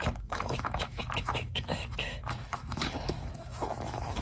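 A paper page of a hardcover book being flapped back and forth over and over, a quick run of soft rustles and slaps, about three or four a second.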